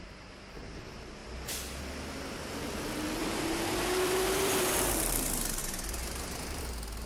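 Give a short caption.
City street traffic: motor vehicles passing close by with a low rumble, their engine notes rising in pitch.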